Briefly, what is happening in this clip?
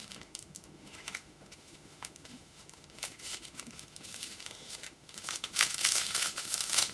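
Small plastic wrapper bag crinkling and tearing as it is opened by hand.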